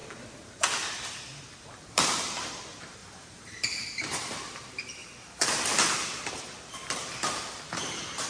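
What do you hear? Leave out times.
Badminton rally.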